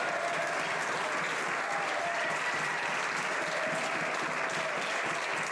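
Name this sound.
applause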